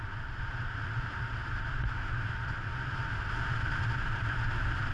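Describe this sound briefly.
Wind buffeting the microphone of a bicycle-mounted action camera on a fast road descent: a steady low rumble with a band of hiss above it. A few short knocks come through.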